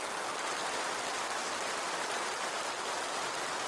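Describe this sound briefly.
A large crowd applauding, a dense, steady clapping.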